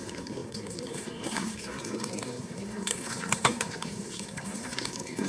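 Wet squelching of mutton pieces being rubbed and mixed by hand in a yogurt-and-spice marinade in a steel bowl, with scattered clicks as the meat knocks against the bowl. A low steady hum runs underneath.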